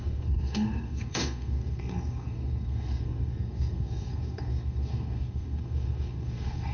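Handling noise on a phone's microphone: two sharp knocks about a second and a second in, the second louder, over faint rustling and a low steady hum.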